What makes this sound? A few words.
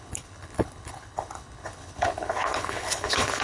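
book pages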